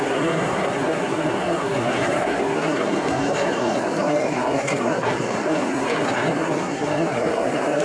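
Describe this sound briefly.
Diesel engines of a Sonalika tractor and a JCB 3DX backhoe loader idling steadily, with a few short knocks.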